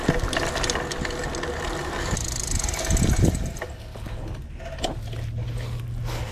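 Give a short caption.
Bicycle being ridden, its rear hub ticking rapidly as it coasts, over road noise.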